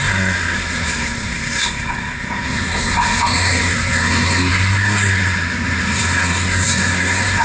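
A small engine running steadily, a low even hum that gets a little stronger about three seconds in, under a faint hiss. There is a single sharp click near two seconds and a few faint chirps a second or so later.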